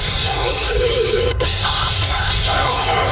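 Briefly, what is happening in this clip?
Diesel locomotive air horn on an approaching freight train led by Union Pacific SD70Ms, sounding a chord in blasts.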